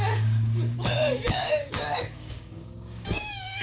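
A child making wordless fight noises for plush toys: short cries, then a high, wavering squeal near the end. A few thumps of the toys hitting the bed.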